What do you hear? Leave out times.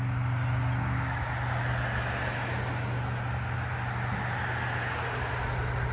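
A car passing on the road.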